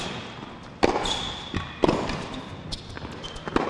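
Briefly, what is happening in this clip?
Tennis rally on a hard court.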